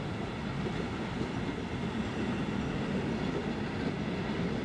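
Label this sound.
train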